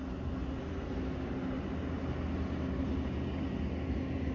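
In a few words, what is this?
freight train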